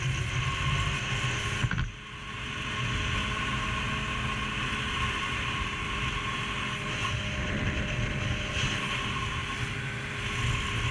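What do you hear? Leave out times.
Motorcycle engine running at road speed under a steady rush of wind noise.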